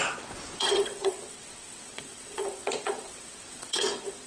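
A handful of sharp metal clinks spread over a few seconds, each ringing briefly, as a combination wrench is handled against the lower blade guide of a 4x6 horizontal bandsaw.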